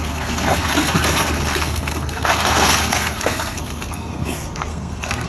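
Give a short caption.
Water sloshing and splashing in a plastic kiddie pool as a Labrador retriever wades and paws about in it.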